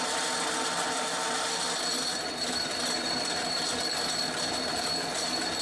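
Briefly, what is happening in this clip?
Belt-driven Atlas metal lathe running under power during a threading pass in steel.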